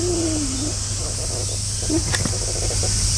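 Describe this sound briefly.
Steady high drone of summer cicadas.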